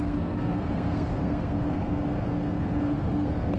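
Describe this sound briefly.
Spray booth ventilation running: a steady rushing air noise with a constant low hum.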